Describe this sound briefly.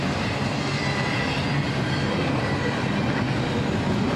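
Freight train of double-stack container well cars rolling past: a steady, loud noise of steel wheels on rail, with many repeated clicks from the wheels over the track.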